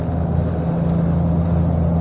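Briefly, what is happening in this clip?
A steady low engine hum.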